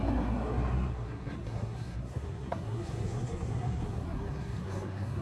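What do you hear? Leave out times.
Motor vehicle engine running in road traffic, heard from inside a car.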